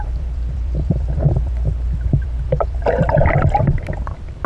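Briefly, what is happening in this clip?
Muffled water heard underwater in a swimming pool: low gurgling and sloshing with many scattered small knocks and clicks, and a few louder bursts of splashing.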